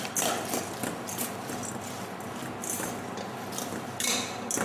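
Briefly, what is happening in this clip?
Kitchen clatter of utensils and dishware knocking and clinking at irregular moments.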